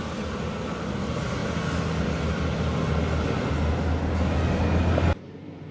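Loaded tipper truck and dog trailer driving past, its diesel engine and tyres growing steadily louder; the sound cuts off abruptly about five seconds in, leaving fainter traffic noise.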